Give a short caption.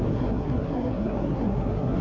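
Steady, loud rumble of a jet airliner's engines and rushing airflow, heard from inside the passenger cabin in flight.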